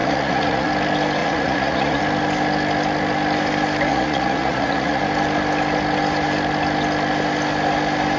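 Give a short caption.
Small aquarium pump running with a steady, unchanging hum over a constant wash of moving water in the tank.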